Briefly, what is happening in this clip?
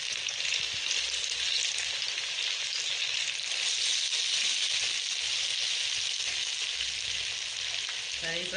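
Batter-coated fish pieces deep-frying in hot oil in a wok: a steady, dense sizzle.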